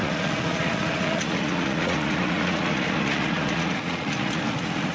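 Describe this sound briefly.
Sonalika DI-50 RX tractor's diesel engine running steadily under load while puddling a flooded, muddy paddy field, heard from the driver's seat.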